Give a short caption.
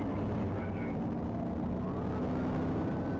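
Police siren on its wail setting.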